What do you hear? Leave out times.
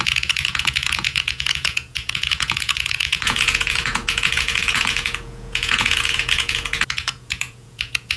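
Continuous touch-typing on a Geonworks Frog Mini mechanical keyboard with Geon Clear switches and GMK Hennessey keycaps: a dense, fast run of key clacks, broken by several brief pauses.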